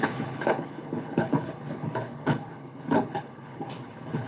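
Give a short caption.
Sink drain strainer being twisted and pressed into the outlet of a stainless steel kitchen sink: scattered clicks and knocks of metal on metal, a few of them sharp.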